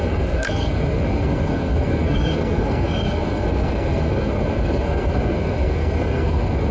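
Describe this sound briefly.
Shallow creek riffle rushing steadily.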